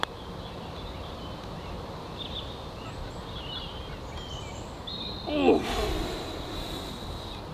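A single crisp click of a golf club striking the ball on a short chip shot, just after the start. Then quiet outdoor background with birds chirping, and a brief voice a little past halfway.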